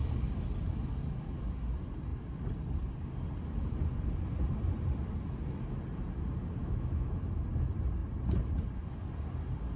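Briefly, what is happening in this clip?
Steady low rumble of a car's tyres and engine heard from inside the cabin while driving, with a couple of faint clicks.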